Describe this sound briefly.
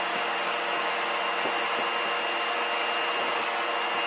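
3D Systems sPro 60 selective laser sintering machine running with a steady whirring hiss and a faint high whine, as its build platform raises the powder part cake out of the chamber.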